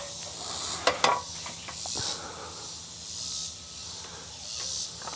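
Insects calling in a high, hissing chorus that swells and fades every second or two. A few light clicks and knocks about half a second in and again near the end.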